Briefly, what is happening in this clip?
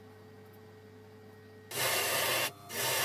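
Proxxon DB 250 mini wood lathe humming as it spins a zebrawood handle, with abrasive rubbing against the turning wood.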